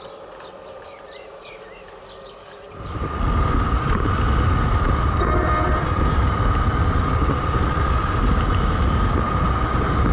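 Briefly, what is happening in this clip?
Model garden-railway locomotive heard from on board as it runs along the track: a steady high motor whine over a dense rumble and clatter of wheels on rail joints.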